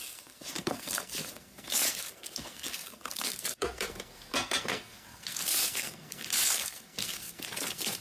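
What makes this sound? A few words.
slime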